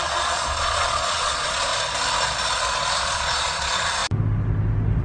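A steady, even mechanical whirring noise that stops abruptly about four seconds in, replaced by a low steady hum.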